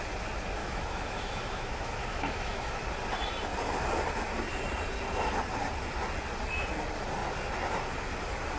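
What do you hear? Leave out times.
Jeweller's soldering torch flame hissing steadily while silver rings are heated and soldered onto a bangle.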